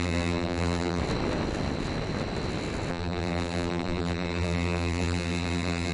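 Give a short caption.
HobbyZone Super Cub RC airplane in flight, heard from its onboard camera: the electric motor's steady high whine and the propeller buzz over rushing air.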